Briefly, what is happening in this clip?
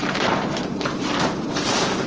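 Melted butter sizzling and spitting at frying heat in two frying pans.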